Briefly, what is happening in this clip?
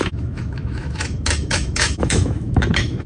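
Irregular small metal clicks and clinks as a bolt and nuts are handled and fitted against the steel pole connectors of a carport tent frame.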